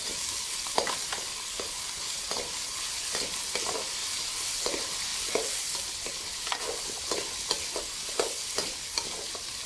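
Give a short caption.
Small onions sizzling in hot oil in a steel kadai over a wood fire, with a steel ladle scraping and knocking against the pan as they are stirred.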